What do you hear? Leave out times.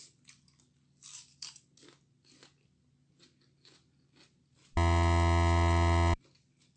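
Soft crunching and chewing of raw bell pepper.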